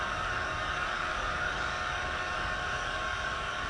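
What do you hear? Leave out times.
Compressed-air spray gun hissing steadily as dye is sprayed by hand onto calf skin for a sprinkled-calf finish, over a steady high whine of two tones.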